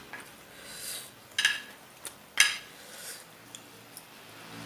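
Spoon and plates clinking as rice is served and food is eaten, with two sharper clinks about a second and a half and two and a half seconds in, and a few lighter taps between.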